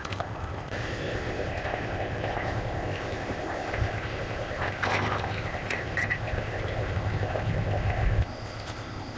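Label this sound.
stream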